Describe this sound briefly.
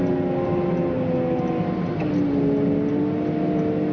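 Cat 906M compact wheel loader's diesel engine running under load while plowing snow, its pitch rising and falling as the throttle and hydraulic load change.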